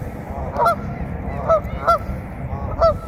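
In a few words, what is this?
goose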